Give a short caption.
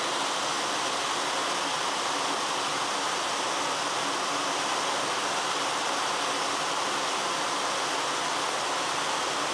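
Steady rushing of water as a Panama Canal lock chamber floods.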